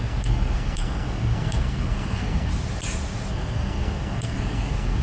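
Computer mouse clicking: about five sharp single clicks, irregularly spaced, over a low steady background hum.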